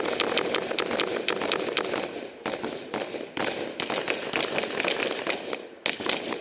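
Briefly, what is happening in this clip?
Sustained small-arms gunfire: dozens of sharp rifle shots in quick, irregular succession, with brief lulls a few times.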